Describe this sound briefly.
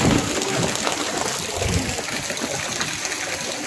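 Swimming pool fountain jets splashing steadily into the pool, a continuous hiss of falling water.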